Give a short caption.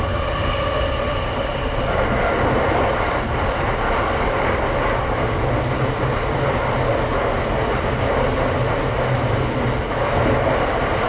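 Running noise heard inside a moving JR East Tokaido Line electric commuter train: a steady rumble of wheels on rail.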